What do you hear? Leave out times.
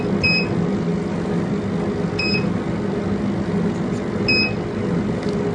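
Touchscreen of a fractional laser machine beeping as its buttons are pressed.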